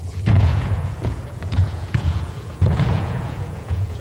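A handball and players' feet thudding on a wooden sports-hall floor: about six irregular thumps, the loudest about half a second in and near three seconds, each echoing in the large hall.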